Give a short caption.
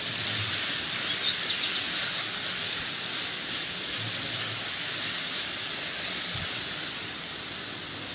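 Muddy floodwater rushing along a roadside channel.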